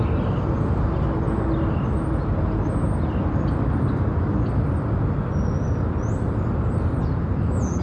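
A steady low outdoor rumble with faint bird chirps above it.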